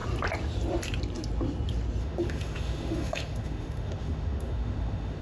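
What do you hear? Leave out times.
Wooden spatula stirring soaked basmati rice through mutton broth in a pot: soft, scattered sloshes and drips of liquid.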